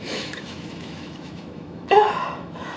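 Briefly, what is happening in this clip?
A woman gasping and breathing out heavily in about three short breathy bursts.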